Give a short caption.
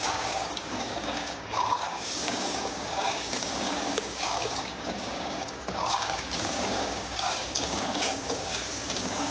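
Thick milk kheer with sago and bottle gourd being stirred in a pot, a steady liquid sloshing and squelching with a few light clicks, as the sugar just added is stirred in.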